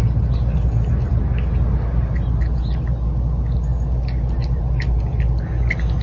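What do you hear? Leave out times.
A cat eating dry kibble from a plate: faint, scattered crunching over a steady low rumble.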